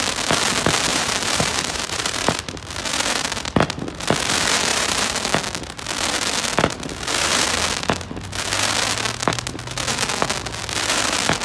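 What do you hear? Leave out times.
Skycrafter Thermo Shock firework going off.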